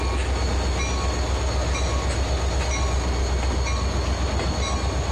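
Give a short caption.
Freight train hopper cars rolling steadily past, a continuous low rumble of wheels on rail with some clatter.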